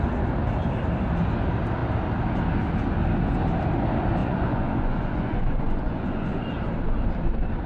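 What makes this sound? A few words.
jet engine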